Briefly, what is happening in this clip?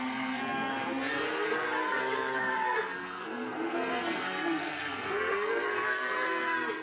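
Young Simmental calf mooing again and again: a long run of loud, high calls, each rising and falling in pitch, with short breaks between them.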